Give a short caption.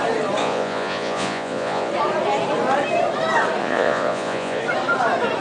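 Classroom ambience: many voices chattering at once, indistinct and overlapping, at a steady level, with a few light knocks.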